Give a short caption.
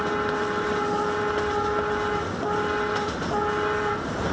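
LDE2100 (060-DA) diesel-electric locomotive running hard, its Sulzer 12LDA28 twelve-cylinder engine loud under the noise of the moving train, heard at the cab's open side window.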